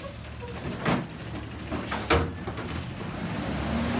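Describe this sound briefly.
Front-loading garbage truck working dumpsters: the diesel engine revs up and down to drive the hydraulic lift arms, with loud metal bangs from the steel dumpster several times.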